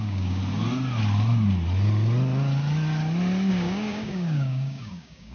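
Engine of a tube-frame off-road competition vehicle revving hard under load as it climbs a steep dirt slope. Its pitch swings up and down with the throttle, then drops away suddenly a little past four and a half seconds in.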